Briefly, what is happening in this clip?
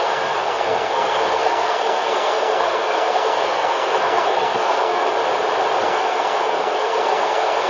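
Steady running noise of a moving passenger train heard from inside a carriage: wheels rolling on the rails, with a few faint clicks.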